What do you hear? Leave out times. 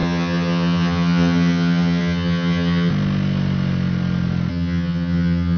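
KTM Duke 390's single-cylinder engine through an Akrapovic Racing Line exhaust, heard from the rider's seat while riding.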